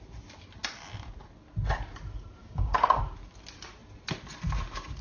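Scattered light clicks and taps with a few dull thumps, from kitchen utensils and bowls being handled.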